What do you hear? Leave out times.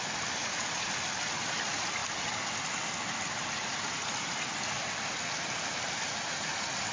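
Muddy floodwater running across flooded paddy fields in a steady rush.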